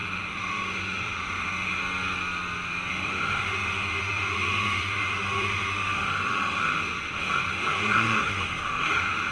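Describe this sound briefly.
Snowmobile engine running steadily under way through deep snow, heard from the rider's helmet.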